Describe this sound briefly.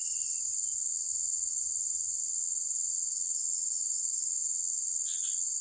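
Steady high-pitched insect chorus.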